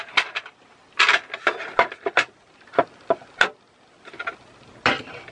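Irregular sharp clicks and knocks of hard plastic and metal parts as the caddy's metal center rod and small L-shaped fitting are worked into its plastic base, about ten in all with short gaps between.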